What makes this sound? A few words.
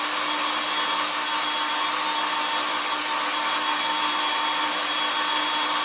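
blender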